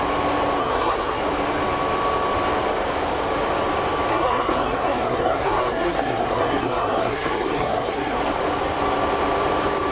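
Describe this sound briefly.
Tobu 6050 series electric train running at speed, heard from inside the leading car: a steady rumble of wheels on rail under a motor and gear whine that creeps slowly upward in pitch as the train gathers speed.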